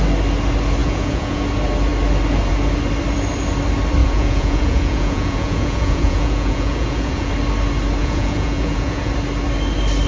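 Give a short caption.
Kawasaki–CRRC Sifang C151B metro train heard from inside the car: a steady rumble with a steady hum, and a few faint short high squeals.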